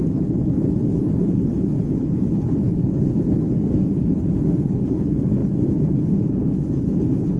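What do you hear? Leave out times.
Cabin noise of a Boeing 737 airliner in flight, heard from a window seat: a steady, even low rumble of engines and airflow that does not change.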